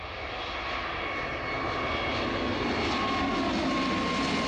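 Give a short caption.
Airbus A321neo taking off on its Pratt & Whitney geared turbofan engines at takeoff power.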